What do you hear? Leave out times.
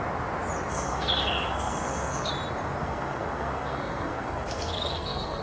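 Small songbirds calling and chirping.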